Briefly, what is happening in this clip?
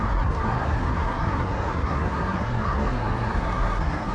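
Steady low rumble and hum of an underground subway platform, with a couple of faint steady tones running through it.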